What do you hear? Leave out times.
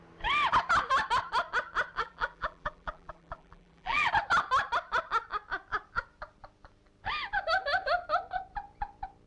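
Hearty laughter in five long fits, each opening loud and breaking into rapid ha-ha pulses that trail off. A faint steady hum runs underneath.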